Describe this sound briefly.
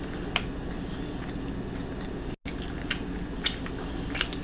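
Close-up mouth sounds of a person eating honey cornbread: chewing with frequent sharp lip-smacks and clicks, over a steady low hum.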